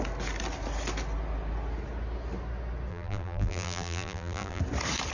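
Paper rustling with scattered light clicks as a pile of old cards and envelopes is handled and sorted through, over a low steady hum.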